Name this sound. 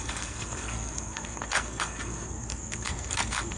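luffa gourd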